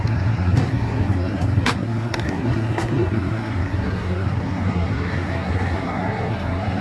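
Road traffic noise: a steady low rumble of passing vehicles, with a couple of short clicks about one and a half and two seconds in.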